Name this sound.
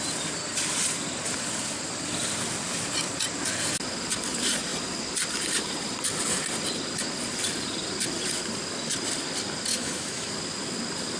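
digging tool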